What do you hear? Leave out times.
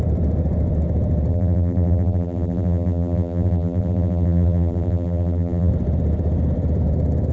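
Racing ride-on lawn mower engine idling steadily and loudly, with no change in revs.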